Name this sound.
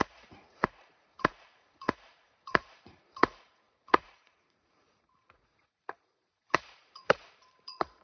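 hammer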